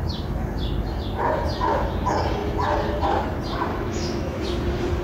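Animal calls: short, high, falling chirps repeating about twice a second throughout, with a run of five or so short yelping calls in the middle.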